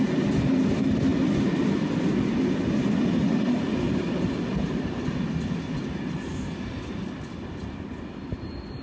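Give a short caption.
Locomotive-hauled SNCF Corail passenger coaches rolling past on the rails with a steady rumble.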